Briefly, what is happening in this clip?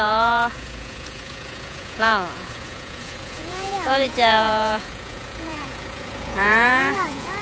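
High-pitched voices speaking in short phrases over a steady low rumble.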